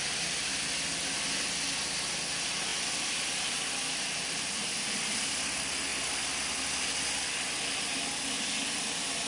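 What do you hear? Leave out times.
A flat surface cleaner's spinning water jets hiss steadily against block paving, over the constant running of a pressure washer's engine.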